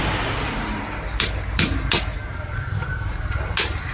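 Four sharp metal clicks, the last about a second and a half after the first three, as a screwdriver is worked against the metal bracket of a heat press handle.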